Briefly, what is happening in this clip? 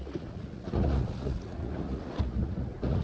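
Wind buffeting the microphone in uneven gusts on a small boat at sea, with water washing against the hull.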